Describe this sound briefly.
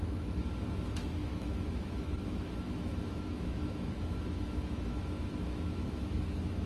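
Steady low machine hum, like a fan or air-conditioning unit running.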